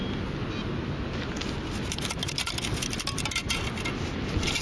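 Sand and grit rattling through a perforated metal beach sand scoop as it is shaken to sift out a dug find: a dense run of gritty rattles starting about two seconds in, then a shorter burst near the end.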